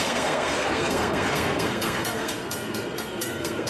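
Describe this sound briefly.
Freight train of covered hopper cars rolling past at close range.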